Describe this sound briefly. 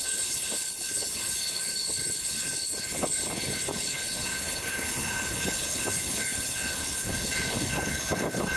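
Loaded coal train cars rolling past: a steady rumble of steel wheels on rail, broken by repeated clicks and clacks as the wheels cross rail joints.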